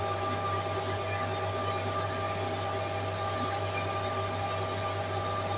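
Concrete pump truck running steadily: a low engine hum with a constant whine above it, no repeating stroke knocks.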